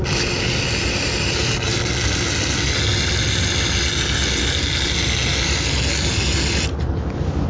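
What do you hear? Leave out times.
Aerosol cleaner sprayed through a red extension straw onto a motorcycle's front brake caliper to clear debris from around the pistons: a few short spurts.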